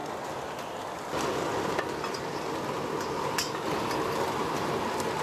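Water at a hard rolling boil in a wok, a steady bubbling rush that grows louder about a second in, with a few light metal clinks.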